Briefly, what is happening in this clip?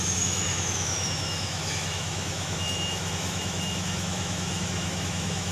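Steady machinery drone with a low hum.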